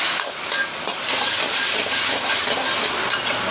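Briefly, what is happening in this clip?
Rice noodles, egg and bean sprouts sizzling in a hot wok while a metal spatula scrapes and clanks against the pan as it tosses them.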